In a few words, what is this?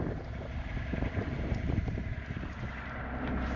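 van engine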